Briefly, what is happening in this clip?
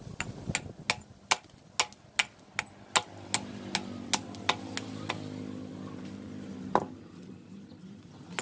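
Hatchet blade chopping into a rosewood block, sharp strikes of steel into wood.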